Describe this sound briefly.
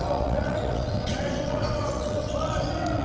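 Basketball bouncing on a hardwood gym floor as a player dribbles, a run of short sharp bounces, over the chatter of many voices echoing in a large gym.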